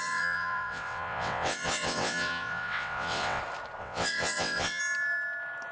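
Three quick strings of four or five AK rifle shots, about two seconds apart, each followed by a long metallic ringing as steel targets are hit.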